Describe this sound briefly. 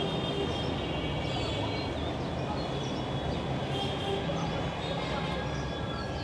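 Steady outdoor background noise of a built-up area.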